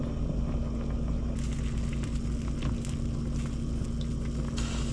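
Steady kitchen background noise: an even hiss over a constant low hum, with a few faint ticks.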